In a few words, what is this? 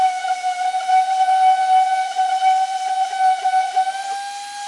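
orbital sander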